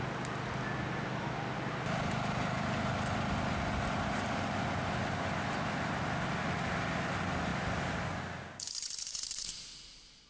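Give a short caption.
Outdoor background noise with a steady low mechanical hum.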